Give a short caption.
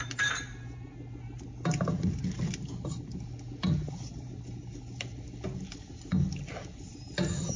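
A glass bowl clinks against a nonstick frying pan as liquid is poured over tofu cubes.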